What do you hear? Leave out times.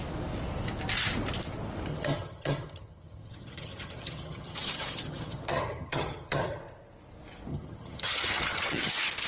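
Hammer tacker driving staples through plastic housewrap into OSB sheathing: some fifteen sharp strikes at irregular intervals, with the housewrap crinkling and rustling as it is handled between strikes.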